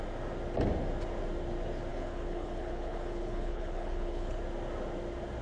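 Boot lid of a BMW E39 M5 slammed shut about half a second in: one sharp thump with a short echoing tail, over a steady hum.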